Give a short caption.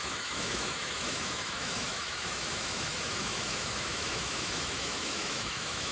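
Steam hissing from the open cylinder drain cocks of Flying Scotsman, an LNER A3 Pacific steam locomotive.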